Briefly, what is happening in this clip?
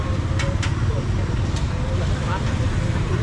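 Busy street-market ambience: a steady low rumble of road traffic under indistinct background chatter, with scattered sharp clicks.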